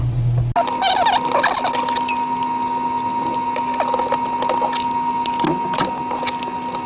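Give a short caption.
Plastic case of a Samsung SmartThings Hub V2 being handled and pried at with a plastic pry tool: scattered sharp clicks and taps.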